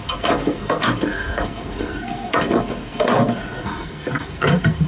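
Light clicks and knocks, a few seconds apart, from white louvred window shutters being handled and closed.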